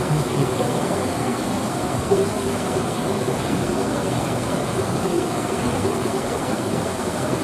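Steady rushing noise of running water, unbroken throughout.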